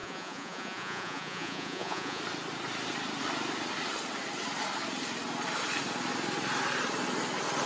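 Steady outdoor background noise, an even hiss that slowly grows louder, with two short clicks near the end.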